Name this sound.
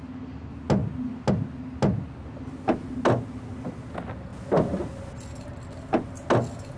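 keys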